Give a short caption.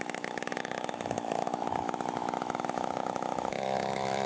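The two-stroke chainsaw engine of a home-built scooter running under way.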